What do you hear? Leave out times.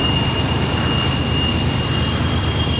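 Train running, a steady low rumble and drone at an even level.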